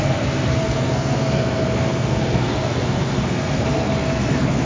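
Steady low mechanical hum with an even hiss, the running of refrigerated display coolers, with a faint thin whine that fades in and out.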